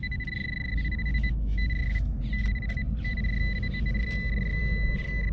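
Nokta AccuPoint pinpointer sounding a steady high-pitched alert tone that cuts out and comes back several times as its tip is moved through the sand, signalling a metal target just under the surface.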